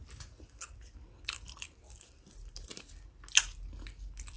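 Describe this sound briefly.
A person chewing and biting spiced chicken liver and gizzard with paratha: a steady run of short mouth clicks throughout.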